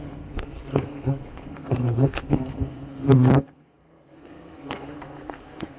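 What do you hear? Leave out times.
Yellow-legged hornets buzzing around their opened nest.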